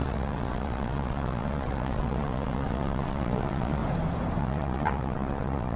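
Steady low rumble of city street ambience with distant traffic, and a brief faint high chirp about four and a half seconds in.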